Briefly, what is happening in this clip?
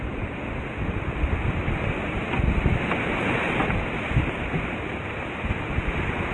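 Creek whitewater rushing and splashing close around a whitewater kayak running a rapid, a steady roar of water that swells louder at times.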